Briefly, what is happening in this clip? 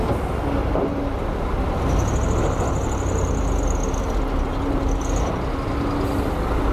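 Heavy diesel construction machinery running under varying load, its engine pitch shifting up and down over a deep rumble.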